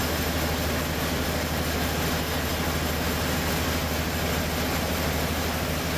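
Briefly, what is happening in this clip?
Large sawmill band saw running steadily, with a deep even hum beneath a continuous wash of machine noise.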